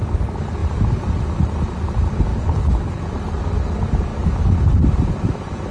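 Wind buffeting the microphone: an uneven low rumble that swells in gusts, loudest about five seconds in.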